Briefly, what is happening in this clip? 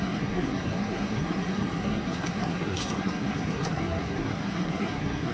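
Steady cockpit noise of an Airbus A321 taxiing.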